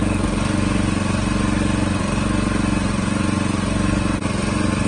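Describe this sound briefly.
Small gasoline engine of a Salsco round-bale wrapper running loud and steady at an even, unchanging speed.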